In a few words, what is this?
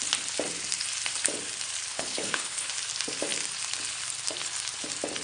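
stir-frying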